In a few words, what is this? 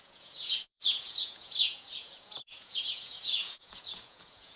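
birds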